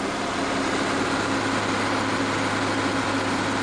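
John Deere 4440 tractor's straight-six diesel engine running at a steady, unchanging speed, as it does when driving a grain auger.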